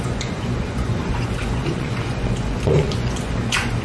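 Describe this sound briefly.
Close-miked chewing and mouth sounds of people eating.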